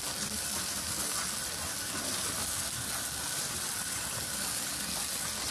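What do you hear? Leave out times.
Chicken yakitori skewers sizzling over a gas-fired grill: a steady, even hiss.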